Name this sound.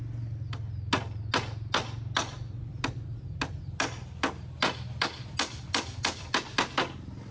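wood striking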